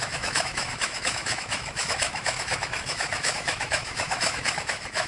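Shake Weight spring-loaded dumbbell shaken rapidly, clacking in a fast, even rhythm many times a second.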